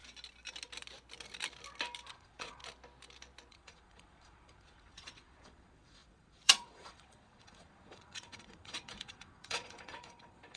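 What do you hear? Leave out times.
A Precision Instruments 1-inch drive click-type torque wrench checking the torque on semi truck lug nuts.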